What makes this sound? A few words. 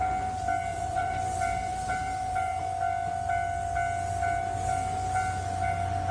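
steam train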